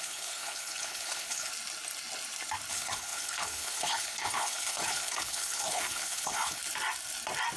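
Chopped onions frying in oil in a pot, a steady high sizzle. From about two and a half seconds in, a spatula stirs them, clicking and scraping against the pan at irregular moments.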